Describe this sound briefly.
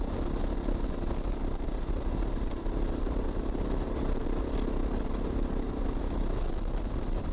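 Suzuki DR650 single-cylinder four-stroke engine under way.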